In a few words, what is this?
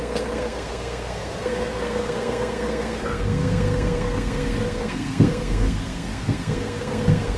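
hum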